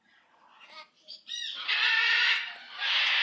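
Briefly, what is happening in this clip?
Sulphur-crested cockatoo calling: a few quick rising chirps.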